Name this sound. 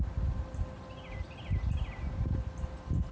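wind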